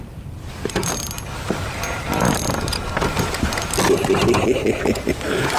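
Spinning reel being cranked to bring in a hooked fish, a rattling mechanical whir with clicks, starting about a second in. Near the end a small black crappie splashes at the surface beside the boat.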